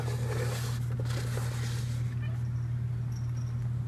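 A steady low hum, with faint rustling and a couple of light clicks, about a second apart, from the camera being handled.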